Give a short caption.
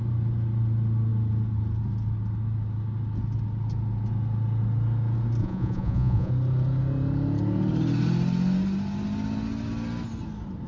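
Big-turbo Subaru WRX's turbocharged flat-four engine under way.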